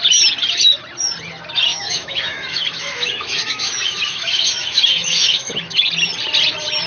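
A colony of budgerigars chattering: many overlapping high chirps and squawks without a break.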